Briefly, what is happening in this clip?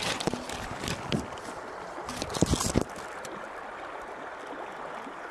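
Taiga river flowing steadily.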